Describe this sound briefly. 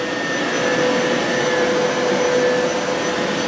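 Hoover PowerScrub XL carpet cleaner running in suction-only mode, its motor giving a steady whine over a rush of suction air.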